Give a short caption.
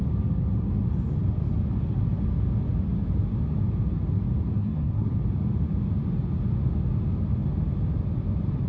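Steady cabin noise inside an Embraer E175 airliner on approach with its landing gear down: the rush of its General Electric CF34 turbofans and the air over the fuselage as an even low rumble, with a faint steady hum on top.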